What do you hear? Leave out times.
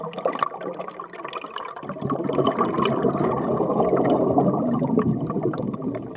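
Underwater rush of moving water with bubbling and small clicks, as heard through a camera underwater.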